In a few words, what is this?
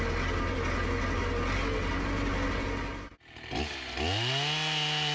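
tractor engine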